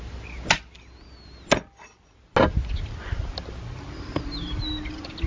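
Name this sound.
chopping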